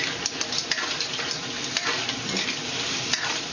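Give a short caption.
Mussels in their shells being stir-fried in a hot wok with a metal spatula: a steady sizzle of oil under frequent scrapes and clicks of the spatula and shells against the pan.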